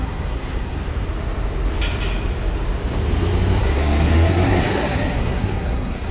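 A car driving past on the street, its engine and tyre noise swelling to loudest about four and a half seconds in, then fading.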